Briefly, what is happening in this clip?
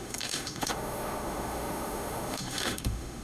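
Light clicks and taps of small metal craft tools against a steel ruler on a wooden board.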